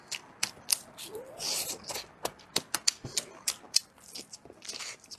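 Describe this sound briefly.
Close-miked eating: wet chewing and mouth smacks with many sharp clicks as braised duck meat is torn from the bone and chewed.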